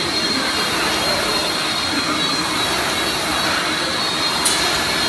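Air rowing machine's fan flywheel spinning under hard strokes, giving a steady whoosh of air, with two sharp clicks about a second apart near the end.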